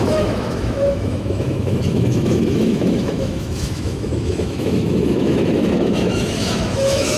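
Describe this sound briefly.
Empty flat wagons of a freight train rolling past on steel rails.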